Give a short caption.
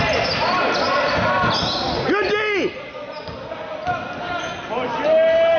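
Basketball dribbled on a hardwood gym floor during a game, with a steady babble of players' and spectators' voices echoing in the large hall.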